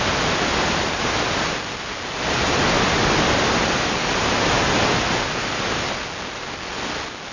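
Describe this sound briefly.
Radio static from an analog FPV video receiver as the downlink breaks up.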